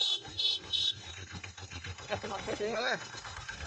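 Motorcycle horn beeped three times in quick succession, short sharp toots, with the motorcycle's engine idling underneath.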